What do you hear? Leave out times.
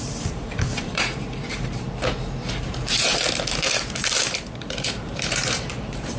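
Trading cards being handled and set down on a playmat: a couple of single sharp card flicks.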